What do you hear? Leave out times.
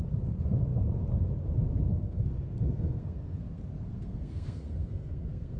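Rolling thunder.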